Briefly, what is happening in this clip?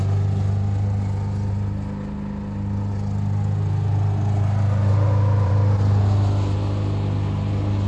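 Walk-behind gas lawn mower engine running steadily while mowing.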